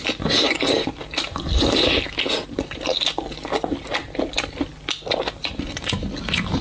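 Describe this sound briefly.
Close-up mouth sounds of someone gnawing braised meat off a large rib bone.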